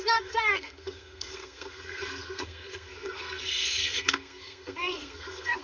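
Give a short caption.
Short wordless human cries and grunts in a struggle, in two bursts, over a steady low drone.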